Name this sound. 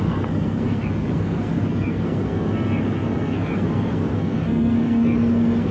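bird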